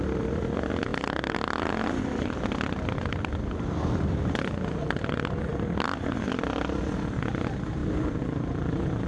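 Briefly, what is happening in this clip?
Motorcycle engines of a large group ride running at road speed, close by and all around, with engine pitch rising and falling as the bikes throttle and ease off over a steady rushing noise.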